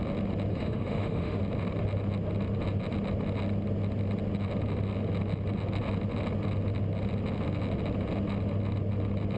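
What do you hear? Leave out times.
Steady drone of a light propeller aircraft's piston engine and propeller heard from inside the cockpit in flight, with a strong low hum that holds one pitch throughout.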